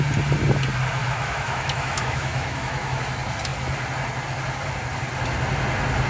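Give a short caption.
Vehicle engine and drivetrain droning low and steady as heard from inside the cab while crawling slowly along a rough dirt trail.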